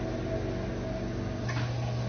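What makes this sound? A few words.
hum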